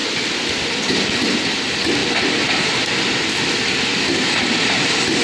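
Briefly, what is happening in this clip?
Seibu 30000 series electric train (set 38105F) rolling past over points and rail joints, its wheels clacking.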